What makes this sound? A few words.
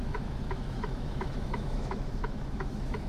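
reversing alarm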